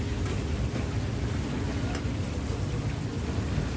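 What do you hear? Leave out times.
Hot oil sizzling steadily in a large, wide frying pan where chapli kababs are frying.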